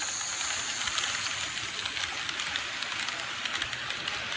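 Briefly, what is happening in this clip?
Model train running on its track.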